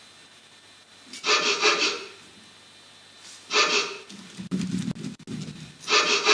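Three short rasping, scraping bursts, each under a second long, with a fast pulsing texture like sawing strokes; a low rumble fills the gap between the second and third.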